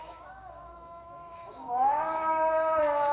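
A voice singing or chanting in long held notes. It is faint at first, then swells much louder a little past halfway, sliding up into a new sustained note.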